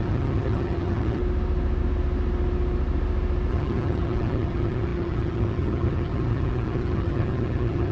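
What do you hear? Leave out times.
Heavy diesel engine running steadily at a constant speed, a deep rumble with a steady hum over it.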